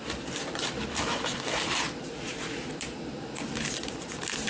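Light rustling and clicking as a trading card pack is lifted out of its cardboard box and handled, with the pack's plastic wrapper crinkling more busily near the end.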